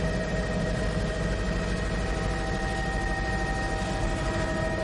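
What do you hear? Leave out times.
Helicopter in flight, heard from inside the cabin: the engine and rotors give a steady low rumble and hiss, with a steady high whine on top.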